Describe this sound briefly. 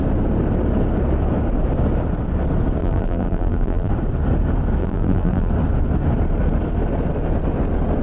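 Motorcycle being ridden at a steady road speed, heard from the rider's helmet camera: a steady rumble of engine, tyres and wind.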